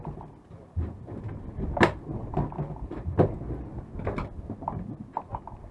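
Irregular sharp knocks and clunks on a fishing boat's deck, over a low rumble of wind and sea. The sound cuts off abruptly near the end.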